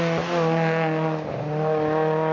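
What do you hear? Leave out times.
Rally car engines running at high revs, the steady engine note breaking off briefly several times as gears change.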